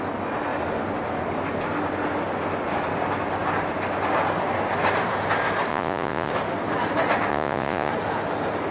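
Distant jet engine rumble of a Boeing 747-400 freighter with four GE CF6-80C2 engines as it rolls out on the runway after landing: a steady, dense roar. A faint steady tone comes in near the end.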